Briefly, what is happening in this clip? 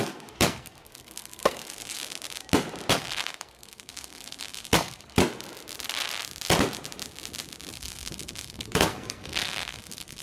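Aerial fireworks going off: about a dozen sharp bangs at irregular intervals, with a high hiss between them.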